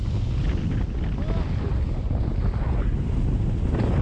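Wind rushing over the microphone of a handheld camera carried by a skier moving down a slope, a loud, steady low rumble.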